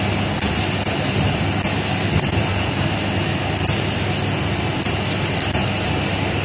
Soundscapes > Indoors
A short clip of the sound of knitting over a boiling pot in the background. Recorded with a Motorola Edge 50.